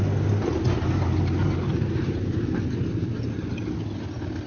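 Tractor's diesel engine running steadily, a low drone. The tractor is pulling a trailer.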